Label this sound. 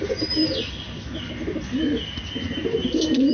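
pigeon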